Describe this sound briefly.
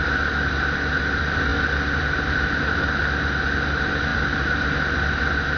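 Rotax 912 four-cylinder four-stroke engine and propeller of a weight-shift microlight trike running steadily in level flight, with steady wind rush over the open cockpit.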